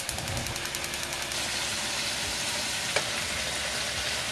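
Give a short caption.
Thin slices of pork sizzling in hot oil in a frying pan, the sizzle starting as the first slices go in and carrying on steadily as the meat browns. A few sharp clicks of metal tongs against the pan as the slices are placed and turned.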